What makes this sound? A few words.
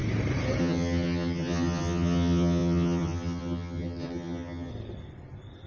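vehicle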